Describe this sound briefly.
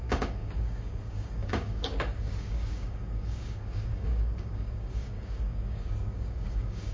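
Scattered light knocks and taps as a woodblock and tools are moved about and set down on a workbench, over a low steady hum.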